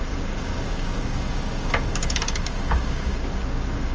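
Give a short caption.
Torque wrench ratcheting on the fifth wheel hitch's grade 8 bolt.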